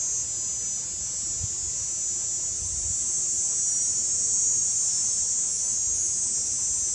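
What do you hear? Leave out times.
Cicada calling.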